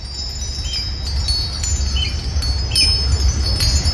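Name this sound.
wind chime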